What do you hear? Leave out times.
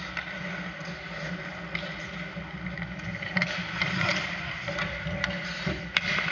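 Ice hockey play: skate blades scraping and cutting on the ice, with a few sharp clacks of sticks and puck, over a steady hum of the rink.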